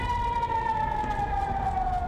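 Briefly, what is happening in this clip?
Civil-defence air-raid siren wailing.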